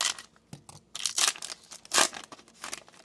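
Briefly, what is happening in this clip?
Foil trading-card pack wrapper crinkling as it is torn open, with irregular crackles.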